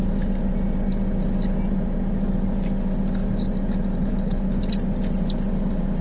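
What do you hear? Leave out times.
Steady low hum of a car idling, heard inside the cabin, with faint scattered clicks of chewing and handling food.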